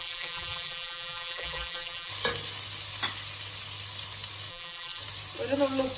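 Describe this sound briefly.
Ginger, garlic, green chillies and onion sizzling in hot oil in a coated metal pot, steadily hissing, while a wooden spatula stirs them and clicks and scrapes against the pan.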